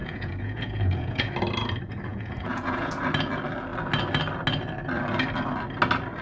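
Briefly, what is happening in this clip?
Glass marbles rolling down the zigzag grooves of a wooden HABA slope marble run, clinking against each other and knocking on the wooden curves.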